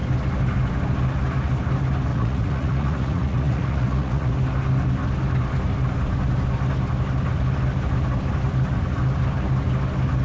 Lithuania, Antaliepte, at hydro power plantat
small hydro power plant, one tube is leaky, so theres a sound of water mixed with roaring of water pump